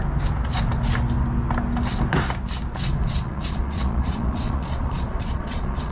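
Hand ratchet wrench clicking in a quick steady rhythm, about four clicks a second, as it is swung to run down intake manifold bolts. A single sharper metal clink about two and a half seconds in.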